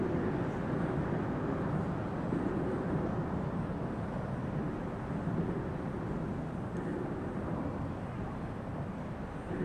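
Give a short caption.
Highway traffic crossing the bridge overhead, heard from beneath the deck.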